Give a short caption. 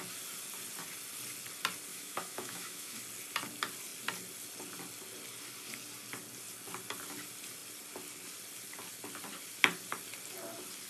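Beef pieces with tomatoes and spices sizzling in a non-stick karahi while being fried (bhuna) on medium heat, stirred with a wooden spatula. A steady sizzle runs under scattered sharp taps and scrapes of the spatula against the pan.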